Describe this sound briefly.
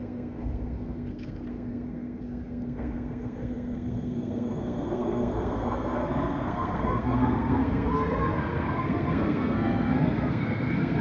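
Electric light-rail train (Stadtbahn car) pulling away along an underground platform.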